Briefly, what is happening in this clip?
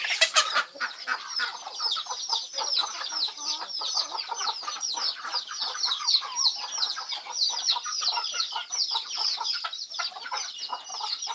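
A flock of chickens clucking as they feed, over a constant rapid high chirping.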